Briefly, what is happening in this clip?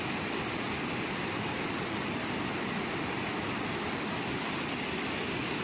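Hogenakkal Falls on the Kaveri River: a large volume of floodwater pouring over rock ledges, a steady, unbroken rush of falling water.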